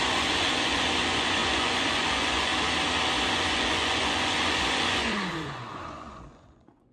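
Countertop blender running at speed, pureeing spinach, celery and lime with no water added. About five seconds in it is switched off and the motor winds down to a stop, its pitch falling.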